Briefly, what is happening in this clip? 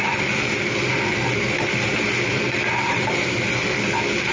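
Pasta with onion and capsicum sizzling as it stir-fries in a non-stick pan, with a steel spatula stirring and scraping through it over a steady background hum.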